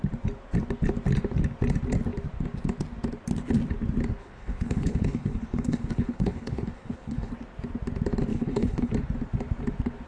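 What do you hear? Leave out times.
Fast, irregular tapping.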